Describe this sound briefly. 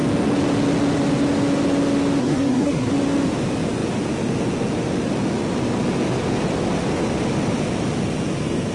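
Electric motor and propeller of an RC model T-34 Mentor heard from a camera riding on the plane in flight: a steady whine over rushing air.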